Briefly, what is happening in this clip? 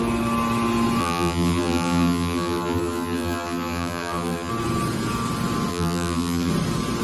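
Hydraulic power unit of a scrap metal baler, its electric motor and pump running with a steady hum made of several held tones.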